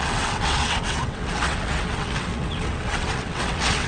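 A towel rubbing over the cartridge oil filter housing as it is wiped clean, in quick repeated strokes, about two or three a second.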